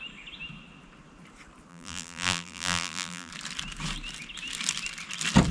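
Rustling and crinkling from hands handling something in the boat, with a thump near the end. A bird chirps in short repeated notes in the background.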